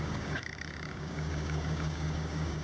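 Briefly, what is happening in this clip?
Studebaker M29C Weasel's six-cylinder flathead engine running while the tracked carrier moves at low speed, the throttle easing off and picking up again several times.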